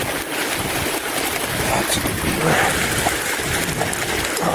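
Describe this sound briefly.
Icy water splashing and sloshing as a large trapped beaver is pulled through a hole in the ice, with scattered sharp knocks.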